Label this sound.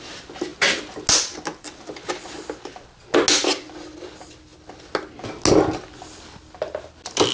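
cordless drill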